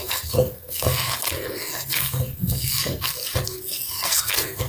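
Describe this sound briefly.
Gloved hands squeezing and working a damp dough of fine bulgur and flour in a glass bowl: irregular crunchy, wet squishing with many small crackles.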